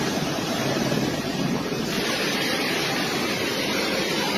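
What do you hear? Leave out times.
Jet aircraft's turbofan engine running close by, heard as a loud steady rushing noise, with wind buffeting the microphone as the plane moves along the runway.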